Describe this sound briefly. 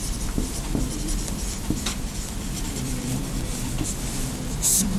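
Whiteboard marker writing on a whiteboard: faint, scratchy strokes.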